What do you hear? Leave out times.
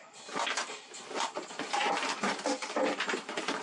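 Hands rummaging among and handling small objects: a run of irregular clicks, knocks and rustles.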